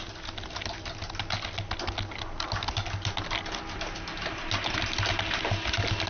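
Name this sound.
clicks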